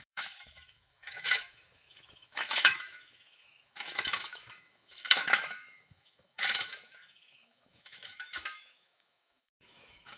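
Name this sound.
hand tool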